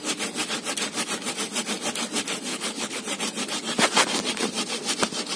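Hand saw cutting through a living waru (sea hibiscus) branch in quick, even strokes, about six a second.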